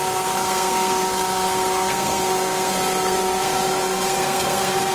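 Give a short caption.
Weinig Cube 3 automatic four-sided planer running: a steady whine of several held tones over a rushing noise.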